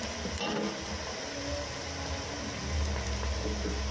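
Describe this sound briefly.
Sliced onions with rosemary sizzling steadily in a metal pot as they sweat, with two short clinks of a metal spoon against the pot.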